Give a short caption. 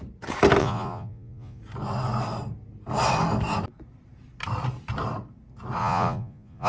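Hands handling plastic toy vehicles and a cardboard toy box on a tabletop: a string of separate scrapes, rubs, rustles and clicks.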